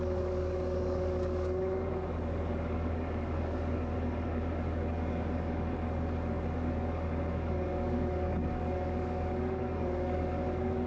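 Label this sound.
excavator engine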